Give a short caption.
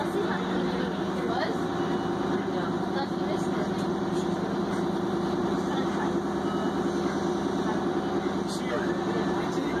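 Crown Supercoach Series 2 school bus engine idling while parked, a steady hum heard from inside the cabin.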